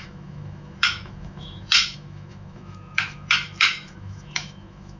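A steel spoon clinking against a glass container about six times while pressing and smoothing a thick carrot mixture into it; the loudest clink comes about one and a half seconds in.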